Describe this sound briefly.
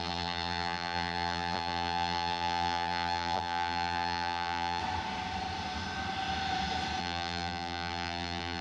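Xian Y-20 transport's four turbofan engines running at taxi power, a steady high whine of several tones over a low rumble.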